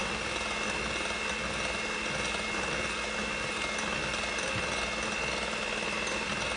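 Hamilton Beach 6-speed electric hand mixer running steadily with a constant whine, its beaters whisking eggs and sugar in a glass bowl.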